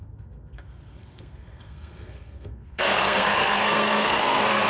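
A few faint ticks, then about three seconds in an electric power tool starts abruptly and runs steadily, cutting a thin plywood base plate.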